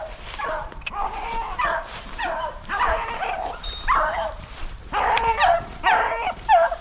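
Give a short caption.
Beagles baying on a rabbit's trail.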